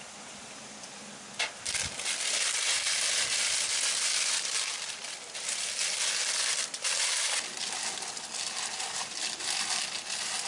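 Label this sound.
plastic gloves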